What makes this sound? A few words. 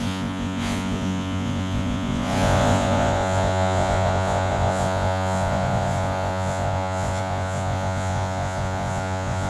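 road roller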